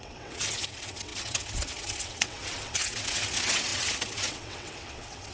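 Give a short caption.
Assorted handling clatter: scattered clinks, knocks and rattles, with two longer stretches of hiss.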